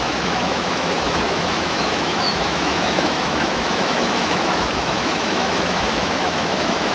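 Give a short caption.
Water rushing steadily through a stone mill channel and sluice gate, an even, constant rush with no change.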